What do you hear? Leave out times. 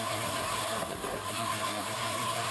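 A multirotor drone's electric motors and propellers whining steadily in flight, heard up close through its onboard camera: an even high whine over a low hum.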